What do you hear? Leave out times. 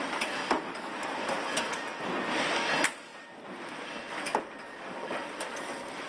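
Forging press at work: a steady mechanical din with sharp metallic clanks at irregular intervals.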